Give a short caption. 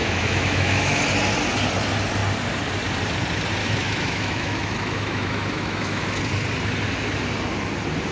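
Town street traffic: cars running and passing over a steady low rumble.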